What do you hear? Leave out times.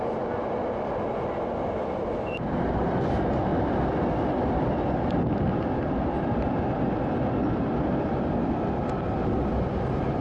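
Beijing subway train running, heard from inside the carriage as a steady rumble and rolling noise.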